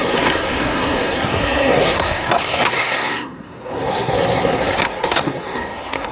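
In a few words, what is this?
skateboard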